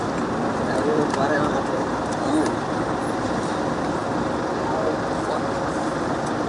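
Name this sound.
motor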